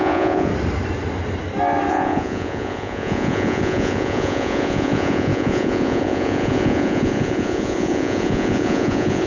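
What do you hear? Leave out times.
Amtrak P42DC diesel locomotive's multi-note air horn blowing a series of blasts, mostly long with a couple of short ones, as the train approaches.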